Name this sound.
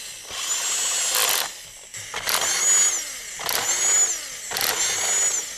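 toy screwdriver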